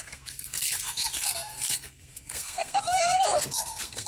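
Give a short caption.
A golden snub-nosed monkey eating lettuce close to the microphone: irregular crisp crunches, snaps and rustles of leaves being torn and chewed.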